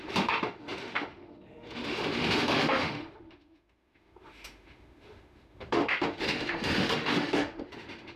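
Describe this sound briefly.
Foosball table in play: plastic figures striking the ball, rods sliding and spinning, and the ball knocking against the table's walls, in bursts of rapid clacks and rattles with short pauses between.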